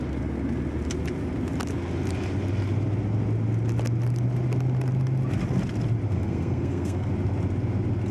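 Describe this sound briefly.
Car engine and road noise heard from inside the cabin while driving on snow.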